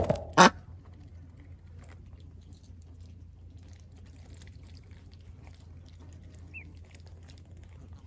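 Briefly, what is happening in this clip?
Young Welsh Harlequin ducklings giving soft, short peeps now and then as they swim in a shallow metal tub of water.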